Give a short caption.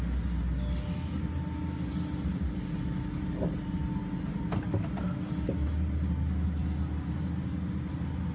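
Kobelco SK140SR excavator running steadily while levelling soil with its tiltrotator bucket.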